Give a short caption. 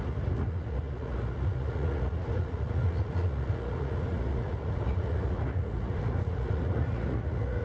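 Amtrak Illinois Zephyr passenger train running at speed, heard from inside the rear car: a steady low rumble of the wheels on the rails, with a few faint clicks.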